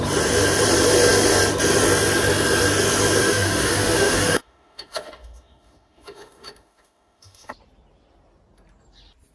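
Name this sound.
drill press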